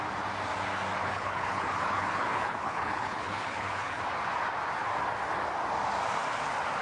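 Steady noise of fast motorway traffic passing close by: a continuous rush of tyres on the road with a low engine hum underneath.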